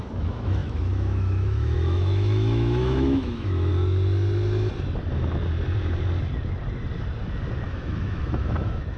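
Single-cylinder 160 cc motorcycle engine under way: its pitch climbs as it accelerates, drops sharply about three seconds in at a gear change, holds briefly, then eases off about halfway through as the bike slows down.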